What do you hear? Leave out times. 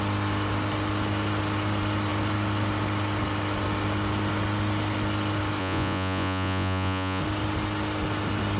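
Unmuffled car-type engine mounted on the stern of a long-tail river boat, running steadily under way.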